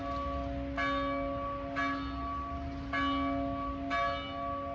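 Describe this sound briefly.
The largest church bell, cast in 1948 by the Silesian Bell Foundry, tolling.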